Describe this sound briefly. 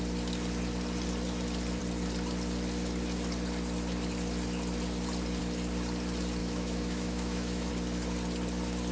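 Aquarium filter running: water steadily splashing and trickling into the tank over a constant low motor hum.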